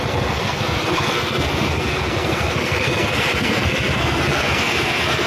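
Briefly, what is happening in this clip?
Heavy water gushing from an engine-driven pump's outlet and splashing against brick walls, with the pump's engine running steadily underneath.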